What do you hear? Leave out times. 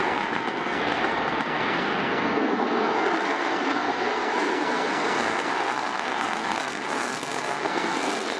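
EA-18G Growler taking off in full afterburner: its twin jet engines make a loud, steady rushing roar through the takeoff roll and climb-out.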